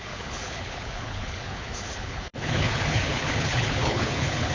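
Heavy monsoon rain falling steadily. The sound breaks off for an instant about halfway through and comes back louder and deeper.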